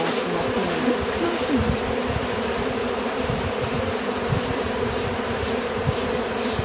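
Honey bees buzzing over an open, disturbed hive: a steady, dense hum of many bees in flight.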